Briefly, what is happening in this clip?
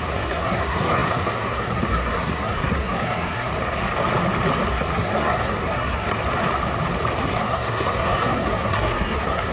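Steady rush of creek water flowing through a beaver dam that is being cleared of brush.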